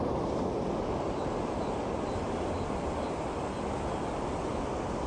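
Steady rushing of river water spilling over a weir, with an uneven low rumble underneath.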